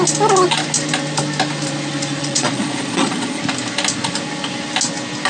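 Irregular light clicks and taps, with a few sharper ones about three seconds and five seconds in, over a faint steady hum.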